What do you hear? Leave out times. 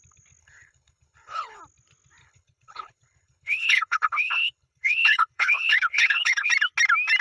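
Grey francolin calling.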